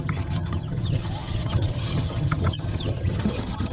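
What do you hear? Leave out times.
Pekin and black ducklings peeping and pecking grain from a steel bowl, their bills clicking and scraping on the metal.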